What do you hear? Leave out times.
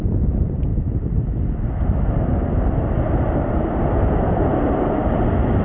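Airbus A400M's four TP400 turboprop engines and propellers running as the transport rolls toward the listener across the sand.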